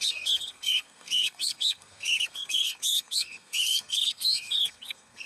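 A wet fledgling songbird giving a rapid run of sharp, repeated chirps, about three a second, thinning out near the end: begging calls as it flutters its wings and is fed by hand.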